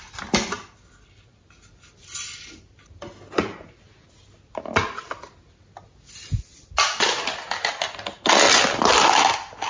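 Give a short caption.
Small plastic containers clicking and tapping as they are handled.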